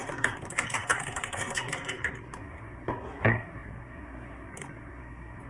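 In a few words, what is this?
clicking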